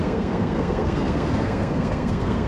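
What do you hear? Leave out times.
A freight train of double-stack intermodal well cars rolling past close by: a steady, loud rolling noise of steel wheels on the rails, with no horn.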